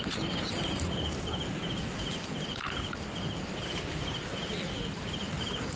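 A night insect chirping in a steady, fast repeating rhythm, with a few sharp knocks and clicks from handling the folding lift net's frame, the clearest about two and a half seconds in.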